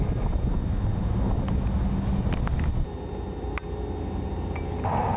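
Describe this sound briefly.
Road traffic, with trucks driving past and a steady low rumble.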